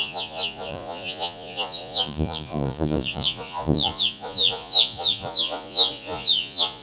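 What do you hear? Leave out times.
Rooster clucking while it feeds.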